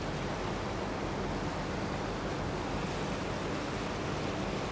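Steady rushing noise of wind and water on a moving river tour boat, with a faint low engine hum underneath.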